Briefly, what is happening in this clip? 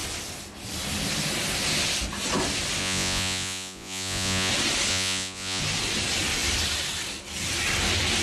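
Paint roller on an extension pole rolling paint across a plasterboard ceiling.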